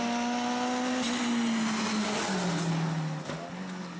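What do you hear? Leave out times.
Hill-climb race car engine running hard at high revs as it climbs.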